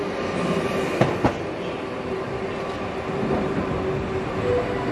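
Electric multiple unit train pulling away from the platform: steady running rumble with a steady whine, and wheels clicking sharply over rail joints a couple of times about a second in.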